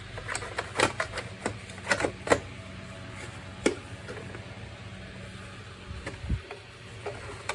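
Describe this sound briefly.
Plastic casing of a compact vacuum cleaner being handled and fitted back together.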